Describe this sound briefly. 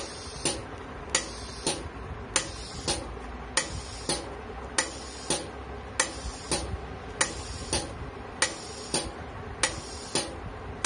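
Flovell F01D12 pneumatic glue dispenser firing timed shots by itself.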